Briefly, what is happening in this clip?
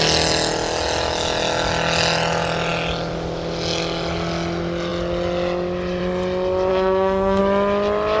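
Kolm four-cylinder inline 310 cc four-stroke model aircraft engine driving its propeller.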